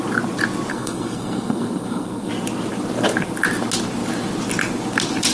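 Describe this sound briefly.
A cat crunching dry kibble from a food dish: faint, irregular crunches and clicks.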